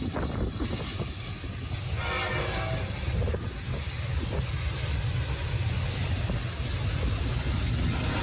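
Double-stack intermodal freight train rolling past: a steady low rumble of steel wheels on rail with scattered sharp clanks, growing louder near the end as the train picks up speed.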